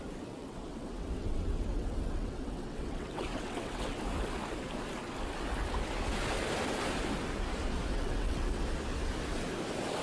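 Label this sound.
ocean waves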